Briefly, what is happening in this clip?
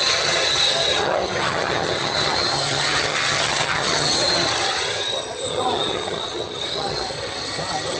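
Align T-Rex 600E electric RC helicopter in flight: a high whine from its motor and drivetrain over the buzz of the rotor blades. The pitch sweeps up and down as it manoeuvres and passes, louder on the close passes.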